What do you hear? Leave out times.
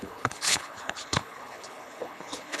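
Kitchen utensils and steel vessels being handled: irregular knocks and clinks, some with a short metallic ring.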